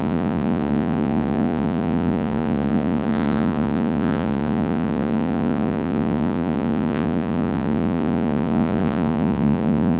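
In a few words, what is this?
diesel engine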